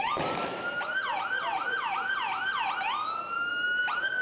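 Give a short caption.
Police vehicle siren sounded briefly.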